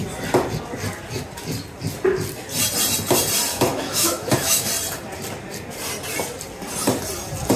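Large knife chopping through fish and striking a wooden cutting table: irregular sharp knocks, roughly one a second, over market chatter.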